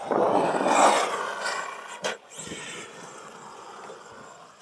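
Losi DBXL-E 2.0 electric RC buggy driving fast over a dirt track: motor and drivetrain whining, with tyres churning dirt. It is loudest about a second in, gives a sharp knock a little after two seconds, then fades as it drives away.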